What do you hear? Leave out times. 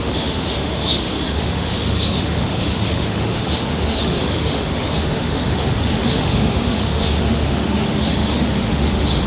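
Small birds chirping.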